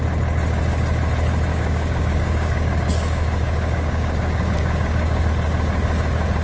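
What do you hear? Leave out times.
Large diesel engine running steadily at a low, even idle.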